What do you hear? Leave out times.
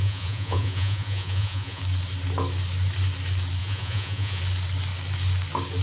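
Chopped mixed vegetables sizzling in hot oil in a non-stick kadai while a spatula stirs and tosses them, with irregular scraping clicks of the spatula against the pan. A steady low hum runs beneath.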